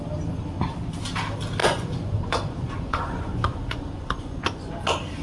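A short rustle, then a run of about ten sharp, irregularly spaced clicks and taps over a steady low hum.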